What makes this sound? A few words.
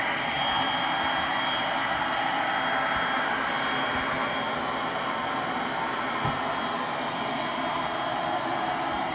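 vacuum cleaner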